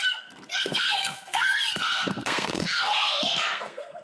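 A child's high-pitched voice, loud and nearly continuous, shouting and wailing without clear words.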